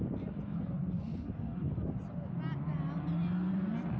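Distant British Touring Car race cars running on the circuit, their engine note steady and then rising in pitch near the end as a car accelerates.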